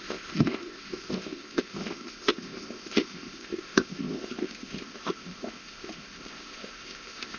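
Donkey chewing watermelon and grass close by: irregular crunches, roughly one or two a second.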